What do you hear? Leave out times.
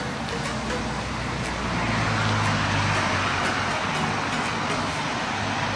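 Road traffic on the road beside the footpath: a steady hiss of passing vehicles.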